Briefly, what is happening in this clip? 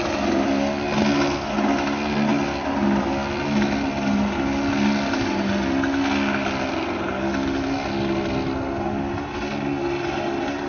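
Piped ZDZ 90 two-stroke gasoline engine of a 103-inch radio-controlled Extra 330, swinging a 28×9.5 propeller in flight, its pitch stepping up and down over and over as the throttle is worked through aerobatic manoeuvres.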